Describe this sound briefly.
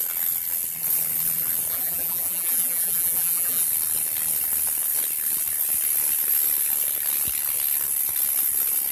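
Novatec D742SB rear freehub ratcheting as the wheel spins freely: the pawls click so fast that they merge into a loud, high buzz, the 'cricket' freehub sound.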